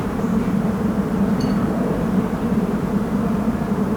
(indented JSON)
{
  "title": "Schwartzkopffstraße, Berlin, Germany - Kirschbaum mit Bienen und anderen Insekten",
  "date": "2020-04-12 13:00:00",
  "description": "Ein Sonntagmittag während des Corona-Lockdowns, ein Kirschbaum in voller Blüte mit, offenbar, Tausenden Insekten, vor allem Honigbienen.\nA Sunday noon during the Corona-lockdown, thousands of all kinds of bees in a fully flowering cherry-tree.\nUna domenica al mezzogiorno durante il cosi detto lockdown, migliaia di una grossa varieta di api in un albero di ciliege.",
  "latitude": "52.53",
  "longitude": "13.38",
  "altitude": "38",
  "timezone": "Europe/Berlin"
}